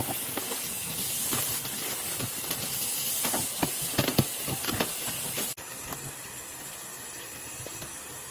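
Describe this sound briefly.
Plastic food packaging being handled, with crinkling and clicks, between stretches of a steady hiss.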